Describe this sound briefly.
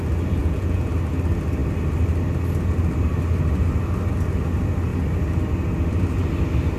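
Interior running noise of a TGV POS high-speed train accelerating through about 160 to 190 km/h.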